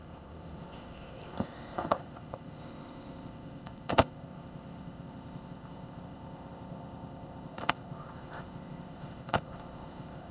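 Steady low hum of a Carniolan honey bee colony in a winter hive, with several short knocks of the wooden hive cover and its metal top being handled and set back in place; the loudest, a sharp double knock, comes about halfway through.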